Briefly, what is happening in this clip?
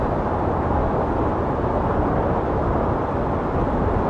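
Steady rushing wind noise with no pitched tone in it.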